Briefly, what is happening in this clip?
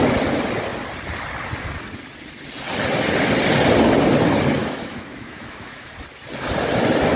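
Open-sea waves.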